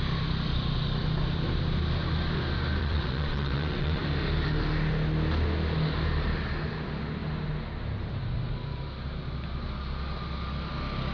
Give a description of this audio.
Walking on the road, Traffic Sound, Various shops